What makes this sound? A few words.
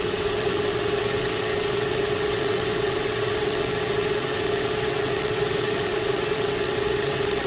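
lathe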